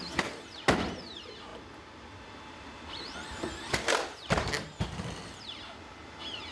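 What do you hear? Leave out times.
Atlas humanoid robot's hydraulic actuators whining, sweeping up and down in pitch as it moves. Several thuds of its feet striking the boxes as it jumps up onto and across them.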